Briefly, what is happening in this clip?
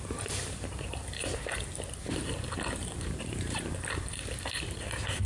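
A person chewing food close to the microphone with the mouth closed: irregular soft clicks and crunches.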